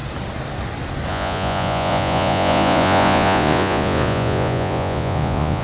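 A car driving past on a snow- and slush-covered road, the hiss of its tyres swelling to a peak about three seconds in and then easing off. A steady low engine hum follows.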